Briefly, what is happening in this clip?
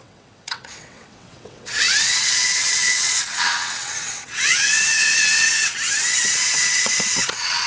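LEGO Mindstorms EV3 servo motors of the GRIPP3R robot whirring as it drives on its tracks, grips a tire stack and turns.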